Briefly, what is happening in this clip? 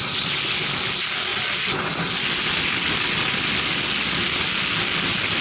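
Hurricane ultralight aircraft in flight: its engine and propeller running steadily at cruise power, mixed with a loud, steady rush of wind past the open cockpit.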